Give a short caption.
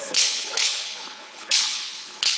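Walking canes swishing and cracking in a staged Bartitsu cane fight.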